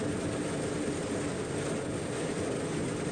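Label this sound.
vibratory screener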